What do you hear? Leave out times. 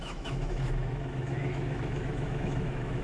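Kioti DK5310 compact tractor's diesel engine running steadily just after starting.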